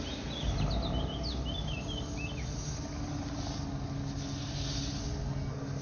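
Woodland ambience: small birds chirping in quick, short, high calls through the first half, over a steady rushing background with a low hum underneath.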